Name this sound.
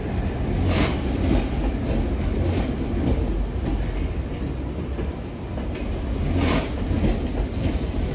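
train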